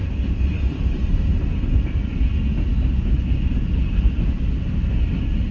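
Freight train's boxcars and covered hoppers rolling past on the adjacent track: a steady low rumble of wheels on rail.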